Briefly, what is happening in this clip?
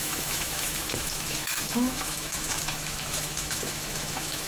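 French toast frying in butter in a pan: a steady sizzle with frequent small crackles and pops.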